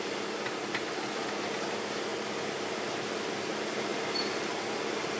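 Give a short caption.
Caterpillar crawler dozer's diesel engine running steadily under load as it pulls a blade plough through the soil, growing gradually louder as the machine approaches.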